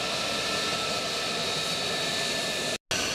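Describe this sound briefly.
The F-35A Lightning II's single Pratt & Whitney F135 turbofan running at taxi power as the jet moves along the taxiway.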